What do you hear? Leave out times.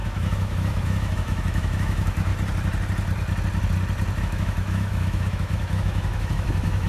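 Yamaha XJR1300's air-cooled, carburetted inline-four engine idling steadily through aftermarket exhausts.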